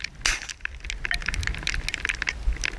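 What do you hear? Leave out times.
Dense, irregular crackling and tapping on a body-worn action camera in its housing as the wearer walks through a wet field in rain, with knocks from handling.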